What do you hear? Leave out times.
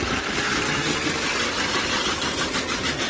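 Electric core drill running, its large wet diamond core bit grinding steadily, now through the asphalt and into the dirt beneath.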